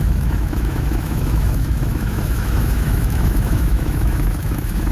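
Steady low rumble of a vehicle's engine and road noise, heard from inside the cab while driving on a snow-covered road.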